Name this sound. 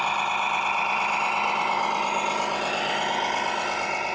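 RC truck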